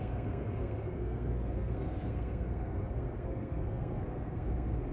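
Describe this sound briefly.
Steady low rumble of an indoor ice rink's background machinery, with a few faint scrapes of figure skate blades on the ice.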